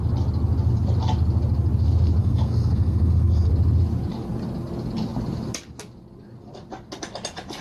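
A low, steady droning rumble that fades away about three and a half to five and a half seconds in, followed by light clicks and taps of hand tools on small metal parts.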